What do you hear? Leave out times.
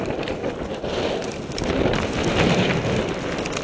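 Gusting wind buffeting the camcorder's microphone in a snowstorm, rising and falling in swells, with steps crunching through deep snow.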